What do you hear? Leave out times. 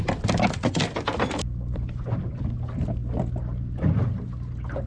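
Boat engine running steadily.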